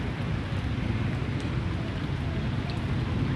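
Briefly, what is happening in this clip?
Heavy rain pouring steadily onto flooded ground and standing puddles, with a low rumble underneath and faint drop ticks on top.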